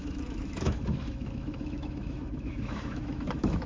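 Outboard motor idling steadily as an aluminium boat comes alongside a floating pontoon, with two sharp knocks from the hull bumping the pontoon: a light one about a second in and a louder one near the end.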